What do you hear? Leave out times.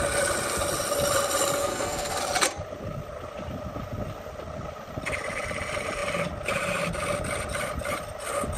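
Electric wood lathe running with a steady hum while a hand-held turning tool cuts the spinning wooden disc, a rasping scrape of shavings. The cutting noise breaks off briefly a few times.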